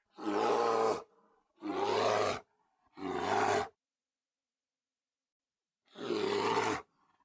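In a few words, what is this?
bear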